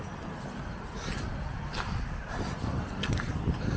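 Low steady outdoor rumble of distant road traffic, with a few faint ticks.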